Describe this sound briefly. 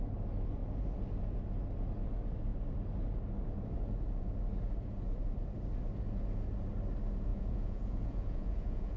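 Truck engine running, heard from inside the cab as a steady low rumble.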